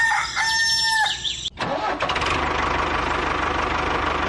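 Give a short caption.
A rooster crowing.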